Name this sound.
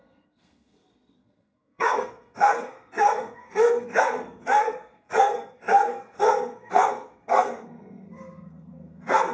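dog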